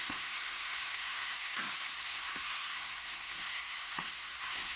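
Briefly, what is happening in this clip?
Green beans and potatoes in masala sizzling in a non-stick kadai while a spoon stirs and mixes them, with irregular light clicks of the spoon against the pan.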